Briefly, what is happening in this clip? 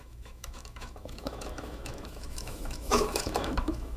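Screwdriver turning the back-wire terminal screw on a USB receptacle to clamp the hot wire behind the pressure plate.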